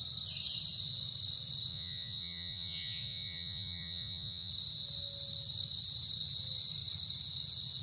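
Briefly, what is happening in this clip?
Night chorus of rainforest crickets and other insects: a steady high-pitched trill, with a few faint short calls and a low rumble underneath.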